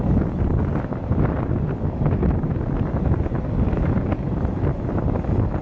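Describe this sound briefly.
Wind buffeting the microphone held out of the window of a moving steam-hauled train, over the steady running noise of the carriages on the rails.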